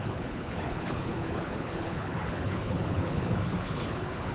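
Wheel loader's diesel engine running and working under varying revs as its grapple clamp digs into a pile of wood scraps, over a steady wash of machinery noise.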